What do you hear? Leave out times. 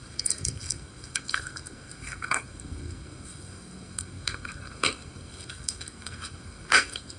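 Sparse sharp clicks and taps of small plastic containers being handled, with short light rustles between as sequins are tipped out.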